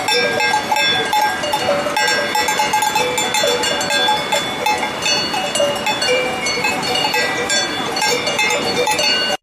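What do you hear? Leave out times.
Many cowbells on grazing cattle clanking and jangling irregularly, several bells overlapping at different pitches. The sound drops out for an instant a few times.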